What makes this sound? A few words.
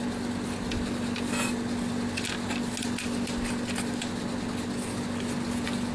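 printer parts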